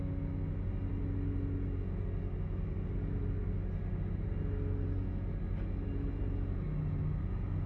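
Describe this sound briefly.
A heavy vehicle engine running steadily at low speed as the self-propelled sand bedder creeps down the trailer ramps.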